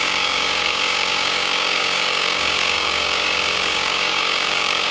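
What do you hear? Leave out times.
Cordless handheld electric tire inflator running steadily as it pumps air into a tire.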